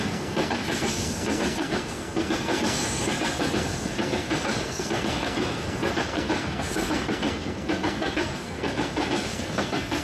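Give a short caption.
VL80S electric locomotive passing close with a freight train.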